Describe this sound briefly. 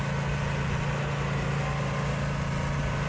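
Pressure washing rig running steadily: a constant engine hum under the even hiss of water spraying from the wand.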